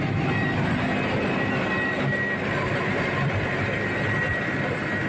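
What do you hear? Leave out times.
Belt-driven rice mill running steadily while milling palay into rice: a loud, continuous rumble and clatter with a thin steady whine over it.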